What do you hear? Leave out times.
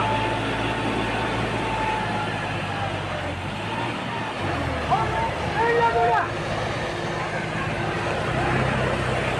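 John Deere 5405 tractor's diesel engine running loudly and steadily.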